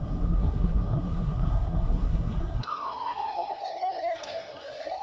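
Fire truck driving through deep floodwater: a loud low rumble of engine and churning water. About three seconds in, this cuts off and an emergency vehicle siren wails slowly, falling in pitch for about two seconds, then starting to rise again near the end.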